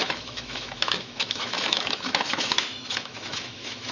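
Paper bag crinkling and rattling in quick, irregular crackles as a cat thrashes about inside it, easing off near the end.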